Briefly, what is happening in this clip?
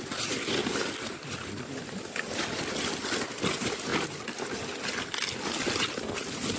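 Rustling and brushing of leaves and undergrowth as someone pushes through dense vegetation, with handling noise close to the microphone; an irregular crackly rustle throughout.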